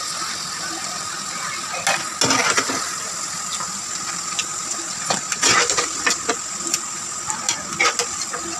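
Biscuits deep-frying in hot fat, a steady sizzle, with a metal slotted skimmer clicking and scraping against the pan several times as the fried biscuits are lifted out.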